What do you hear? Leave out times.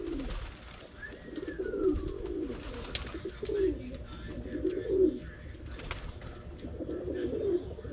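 Pigeons cooing over and over, one throaty coo after another.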